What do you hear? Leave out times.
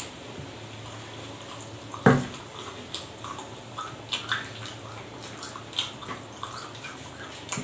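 Close-miked mukbang eating sounds: wet chewing, lip-smacking and sticky mouth clicks from a man eating roast pork leg (lechon pata) with his hands.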